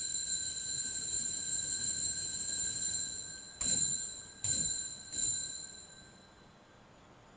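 Altar bell ringing at the elevation of the chalice during the consecration. A high, steady ring hangs on, then the bell is struck three times in quick succession about three and a half to five and a half seconds in, and the ringing fades away.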